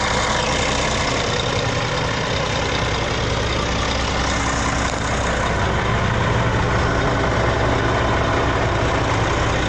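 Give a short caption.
Scania R450 truck's 13-litre inline-six diesel engine idling steadily.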